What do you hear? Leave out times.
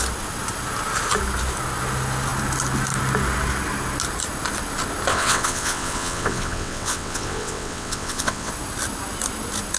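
Small scissors snipping cross decals out of a paper decal sheet: a run of short, irregularly spaced snips.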